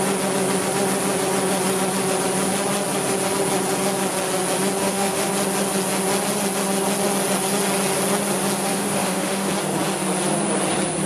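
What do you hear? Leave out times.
Camera drone's electric motors and propellers whining steadily, heard from its own on-board microphone.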